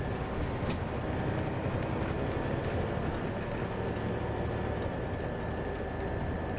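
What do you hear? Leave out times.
Scania OmniCity bus in motion, heard from inside the cabin: a steady engine and road rumble with a constant high whine over it, and scattered clicks and rattles from the interior.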